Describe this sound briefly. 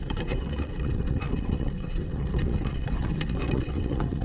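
Pedal go-kart rolling over grass and dirt: a steady rumble and rattle from its wheels and frame as it is pedalled.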